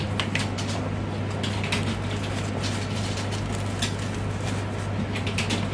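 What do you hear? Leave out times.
Crepe paper crinkling and crackling in irregular small clicks as it is pressed and wrapped by hand, over a steady low hum.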